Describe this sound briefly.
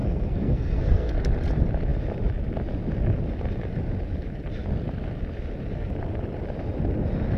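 Wind buffeting an action camera's microphone while a Mondraker Panzer fat bike rolls along a gravel track, its wide tyres crunching over the loose stones.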